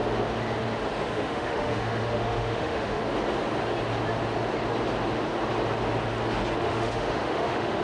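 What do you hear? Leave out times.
Ichibata Electric Railway 5000 series electric train running at speed, heard from inside the car: a steady rumble of wheels on the track with a constant low hum underneath.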